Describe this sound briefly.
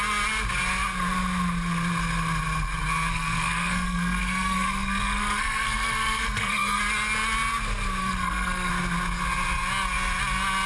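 KZ2 shifter kart's 125cc two-stroke engine heard onboard at racing speed, its pitch repeatedly climbing under acceleration and dropping away into corners.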